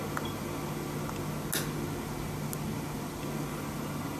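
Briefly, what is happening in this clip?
Small magnet balls snapping together.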